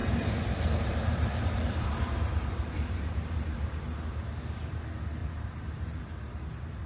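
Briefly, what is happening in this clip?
Diesel locomotives (an EMD MP15DC and a GE B36-7) rumbling as they shove a freight train across the crossing.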